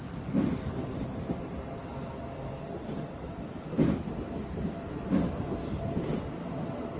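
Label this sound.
train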